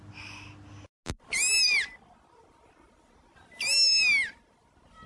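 A kitten mewing three times, short high-pitched cries about two seconds apart, each rising then falling in pitch. Before them there is a faint low hum, cut off by a brief click about a second in.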